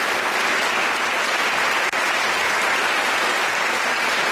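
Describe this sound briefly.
Audience applause that breaks out at once and stays steady and loud throughout.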